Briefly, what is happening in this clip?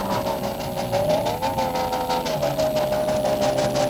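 Snowmobile engine running steadily, its pitch rising and falling as the throttle changes.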